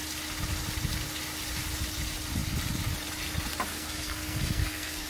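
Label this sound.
ambient noise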